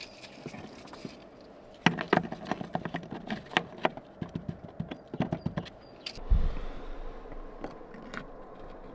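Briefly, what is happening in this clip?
Stones being knocked and fitted into a stone wall.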